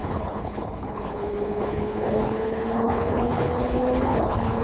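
Kawasaki H2R's supercharged inline-four engine with a Vandemon exhaust, running at a steady cruise under way. Its pitch rises slowly for about four seconds, then breaks briefly. Wind noise runs underneath.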